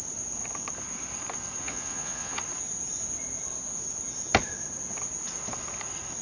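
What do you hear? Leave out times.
Crickets trilling steadily at a high pitch in a continuous night chorus.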